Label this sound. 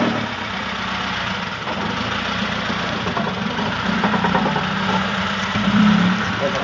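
car engine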